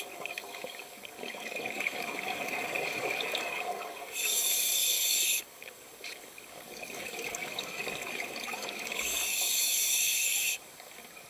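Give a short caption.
Scuba diver breathing underwater through a regulator.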